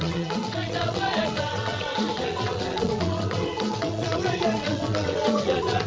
Argile Tour 1997, Bobo-Dioulassou